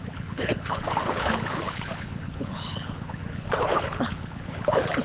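Water splashing irregularly as a person wades and moves their arms through a shallow flowing river, over the steady rush of the stream.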